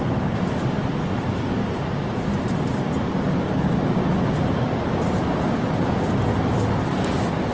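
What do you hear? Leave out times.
Steady road traffic noise, a constant low rumble.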